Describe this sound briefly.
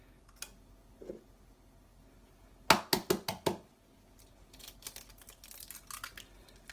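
Eggs being cracked against a stainless steel mixing bowl.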